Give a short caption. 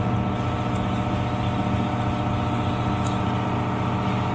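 CNC vertical machining centre milling a steel punch: the spindle and milling cutter run steadily with a hum of several fixed tones.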